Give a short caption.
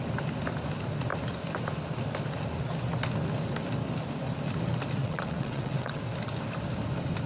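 Steady rain from a severe thunderstorm, with scattered sharp ticks of drops striking a nearby surface.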